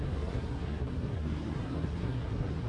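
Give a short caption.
Harley-Davidson Sportster XL1200R's air-cooled 1200 cc V-twin engine running steadily at expressway speed, with heavy wind rushing over the microphone.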